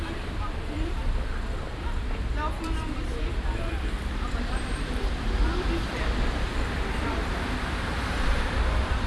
people and dogs, traffic and a passing by tram
soundmap nrw - social ambiences and topographic field recordings